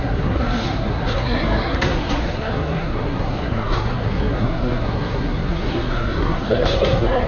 In the station platform, From the station platform to the station hall